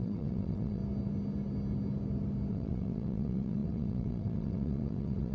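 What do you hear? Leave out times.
Cabin noise inside an Embraer ERJ-135 regional jet on its descent: the steady rumble of its rear-mounted turbofans and the airflow, with a steady hum.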